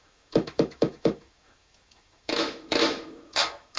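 Kick drum sample in FL Studio played live from a MIDI keyboard: a quick run of short hits about half a second in, a longer, noisier hit about two and a half seconds in, then a few single hits near the end.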